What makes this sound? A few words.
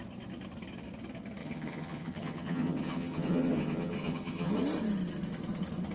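drag car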